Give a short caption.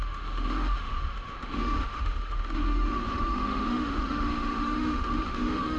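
Dirt bike engine on a trail ride, its pitch rising and falling as the throttle is opened and shut, dropping away briefly several times, under a steady low rumble. A single sharp knock comes late on.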